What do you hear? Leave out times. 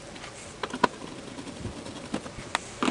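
Screwdriver backing out the screws of a metal instrument case's bottom panel.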